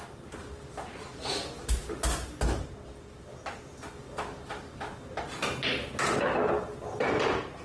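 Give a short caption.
Sharp knocks and clicks of balls and cue around a small pool table.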